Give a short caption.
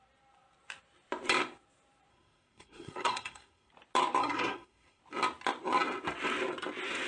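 Irregular clicks, knocks and scrapes of plastic parts being handled as a toy RC car is taken apart.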